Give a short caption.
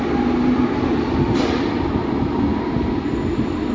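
Berlin U-Bahn train pulling out of an underground station.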